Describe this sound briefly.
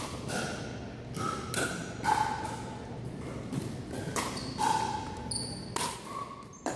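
Pickleball paddles striking a hard plastic ball in a rally, a series of sharp pops with ball bounces on the hardwood floor, echoing in the gym.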